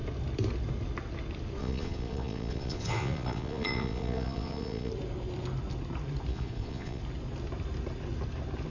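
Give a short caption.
Two sharp clinks of kitchenware over a low, steady background hum.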